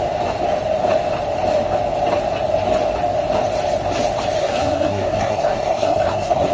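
AEG Öko-Lavamat front-loading washing machine running with its empty drum turning slowly: a faint, steady hum with light, irregular ticks.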